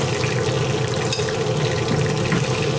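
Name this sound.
frying chicken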